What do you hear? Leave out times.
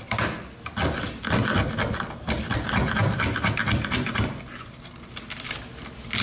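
A screwdriver scraping, prying and chipping along the wooden spline groove of a chair back, digging out old glue, spline and cane in a rapid run of clicks and knocks.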